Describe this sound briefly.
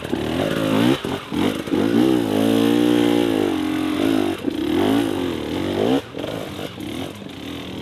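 Two-stroke enduro dirt bike engine revving hard in repeated bursts, its pitch climbing and dropping as the rider works up a steep rocky climb. Short knocks and clatter of the bike striking rock come between the revs.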